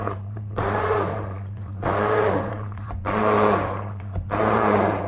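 Electric hand blender puréeing cooked tomatoes without added water. Its motor hums steadily, and a whooshing surge comes four times, about once a second, as the blade works through the mash.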